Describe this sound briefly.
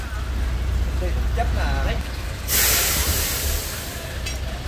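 Old four-wheel-drive truck's engine running with a steady low drone.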